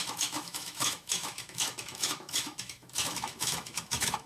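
Silver-Reed Silverette II manual portable typewriter being typed on: a quick, irregular run of key clacks as the typebars strike, with a brief pause about three seconds in.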